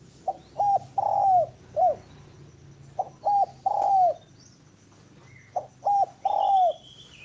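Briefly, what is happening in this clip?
Spotted dove (derkuku) cooing.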